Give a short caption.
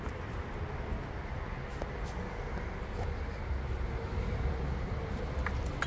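Steady low outdoor rumble.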